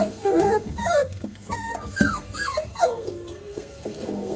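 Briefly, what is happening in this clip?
Three-week-old Doberman puppies crying, a rapid string of short high whimpers and squeals, most falling in pitch, several puppies at once.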